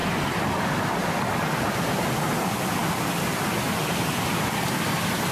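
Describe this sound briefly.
Bubble-type fruit and vegetable washer running: a steady, even rush of churning, spraying water with a low hum underneath.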